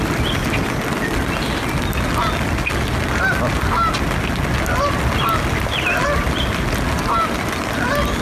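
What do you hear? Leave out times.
Geese honking on and off, many short calls scattered through the time.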